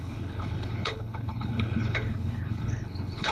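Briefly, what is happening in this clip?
A metal fire iron knocking and scraping against the firehole and grate of a miniature steam locomotive's firebox as the fire is stirred and fed.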